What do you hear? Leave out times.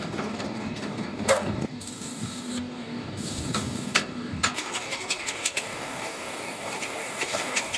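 Metal-repair work on a steel wheel rim: sharp single hammer blows on metal.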